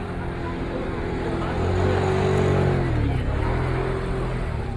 Guangqi Road, Shanghai - Walking through the night market
Walking in the street market, Binaural recording, Zoom H6+ Soundman OKM II